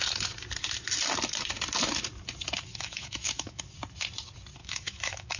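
A 2022 Donruss baseball card pack's wrapper being torn open and crinkled by hand. The loudest ripping comes a little over a second in and again at about two seconds, followed by many short crackles as the wrapper is pulled apart.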